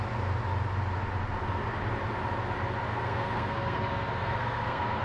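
Diesel locomotives of an approaching BNSF freight train running, heard as a steady low drone with a steady higher whine above it.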